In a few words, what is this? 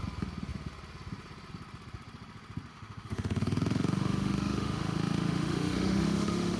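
small engine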